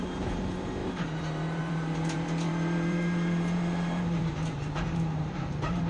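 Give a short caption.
Renault Clio Cup race car's engine heard from inside the cockpit, running hard at racing speed. Its note climbs under acceleration and drops back sharply several times at gear changes and braking.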